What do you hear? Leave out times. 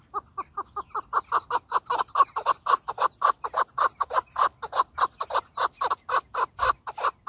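Chukar partridge calling.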